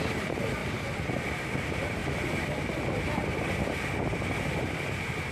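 Steady rumble of a river passenger launch running underway, with a constant high whine and wind on the microphone.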